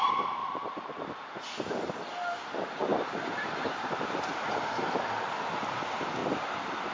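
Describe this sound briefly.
Siren of a 1997 Pierce Quantum fire engine responding.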